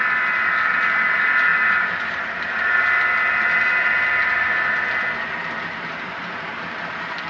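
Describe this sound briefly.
HO-scale model freight train with diesel locomotives running across the layout.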